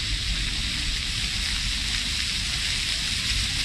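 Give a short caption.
Fountain jets of a mirror-pool fountain spraying and splashing onto the shallow water, a steady hiss with a low rumble underneath.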